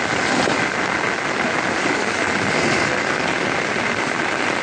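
Light rain falling with a steady, even hiss, and one brief tap under a second in.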